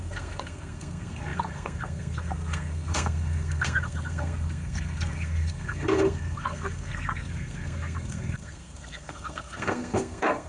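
A flock of Muscovy ducks feeding on chopped coconut, with scattered soft calls and several sharp clicks, the loudest a quick cluster near the end. A low steady hum underneath stops about eight and a half seconds in.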